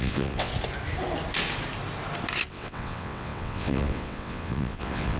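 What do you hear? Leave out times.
Low outdoor rumble on the camera microphone with a few sharp knocks and thumps.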